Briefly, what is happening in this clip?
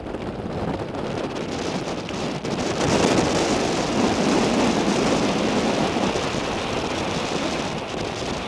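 Strong wind buffeting the microphone in gusts.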